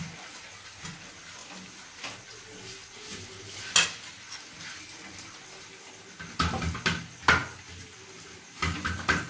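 Hands rolling a sticky date-and-nut log on a stainless steel plate: soft rubbing, broken by a few clicks and knocks of the plate. The sharpest knock comes about three and a half seconds in, and a cluster of knocks follows in the second half.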